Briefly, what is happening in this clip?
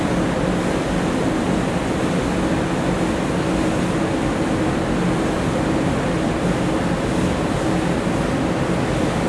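Steady rush of churning water and wind at sea, under a low, even engine drone from ships underway.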